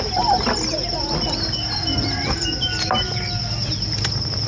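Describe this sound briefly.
Soft clicks of a large kitchen knife slicing okra pods held in the hand, the slices dropping into a metal basin of water.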